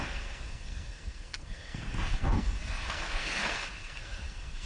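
Wind buffeting the microphone over the wash of water at the shore, with swells of water noise about two and a half and three and a half seconds in and one faint click about one and a half seconds in.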